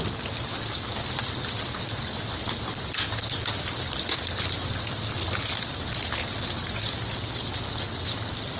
Kozákov the Czech Republic - Melting of icicle decoration under the noon sun.
My first recording this year. The icicles covering the wall of the Kozakov quarry are slowly melting under the power of noon sun, they brake and fall down.
Radostná pod Kozákovem, Czech Republic, 1 January 2013, 12:05